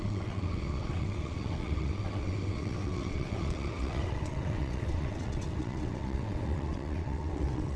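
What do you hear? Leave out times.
Steady low rumble of an MTR K-Train running on the track, heard inside the passenger car.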